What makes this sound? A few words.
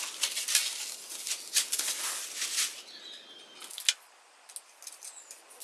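plastic packaging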